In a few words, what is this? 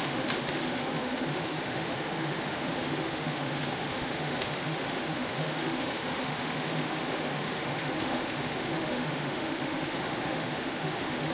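wok frying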